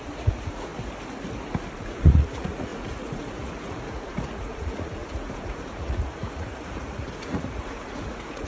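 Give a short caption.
Shallow creek running steadily over gravel, a constant rushing hiss. A few brief low thumps break in.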